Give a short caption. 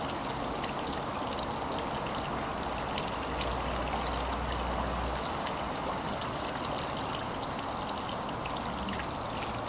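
A steady trickle of running water.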